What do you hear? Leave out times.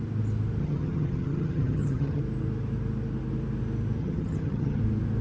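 John Deere X320 riding lawn tractor's engine running at a steady pitch, as in mowing.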